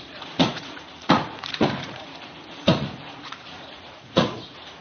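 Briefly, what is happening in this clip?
Sharp knocks on wood, about six at uneven intervals, from construction work on the timber frame of a house under renovation.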